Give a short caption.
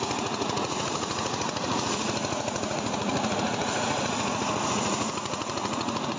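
Diesel-powered paddy threshing machine running steadily with a rapid, even rattle as its wire-toothed drum threshes hand-fed rice stalks.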